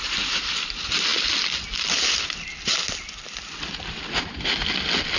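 Irregular bursts of rustling and crinkling, loudest a little over one and a half seconds in, with a few sharp clicks around two and a half seconds in and again near the end.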